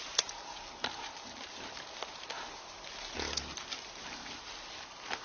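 Wild boar feeding on the ground, with frequent small clicks and crunches from rooting and chewing, and one short, low grunt about three and a half seconds in.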